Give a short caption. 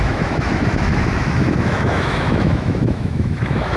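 Atlantic surf washing onto the beach.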